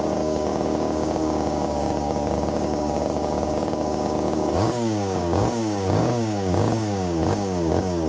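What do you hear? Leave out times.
McCulloch 790 saw's MC101 two-stroke engine running fast with no true idle.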